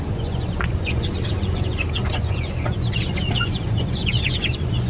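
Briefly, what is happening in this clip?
A flock of young chickens cheeping and clucking, with many short, high calls scattered throughout and a few quick rising-and-falling call series. A steady low hum runs underneath.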